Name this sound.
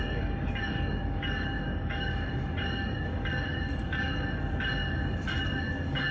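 train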